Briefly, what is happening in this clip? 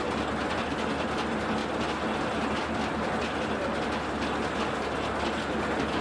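Steam-powered sawmill at work.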